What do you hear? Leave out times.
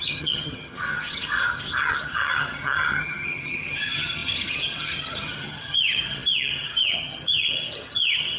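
Several birds chirping and calling.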